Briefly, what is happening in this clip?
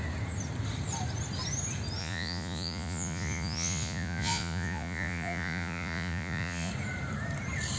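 Outdoor ambience of many small birds chirping and calling in short, quick notes throughout, over a steady low rumble.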